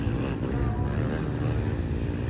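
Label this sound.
engine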